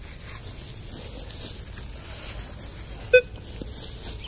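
Two short, sharp beeps from a metal detector checking a freshly dug hole for further targets, about a second and a half apart, over a faint background hiss.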